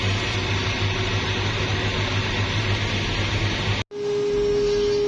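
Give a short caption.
Belt-driven electric grinding machine running steadily as a clutch lining ring is ground against it, a constant hissing grind over a low mains-frequency hum.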